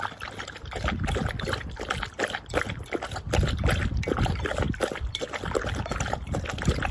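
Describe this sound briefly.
A Labrador and an English cocker spaniel playing.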